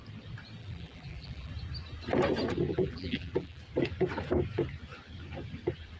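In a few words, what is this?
wooden boat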